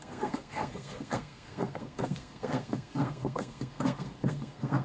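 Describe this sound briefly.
Hands working on the rubber door boot and parts inside a washing machine: many soft, irregular taps, rubs and rustles, over a faint, steady low hum.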